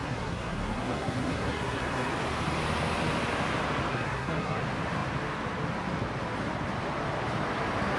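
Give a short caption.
Street traffic passing, cars going by in swelling and fading waves.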